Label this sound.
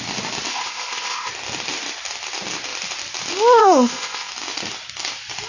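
firecrackers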